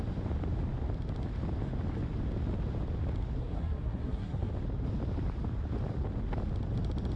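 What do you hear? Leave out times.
Steady low rumble of wind and road noise from a car driving along a road, buffeting the microphone.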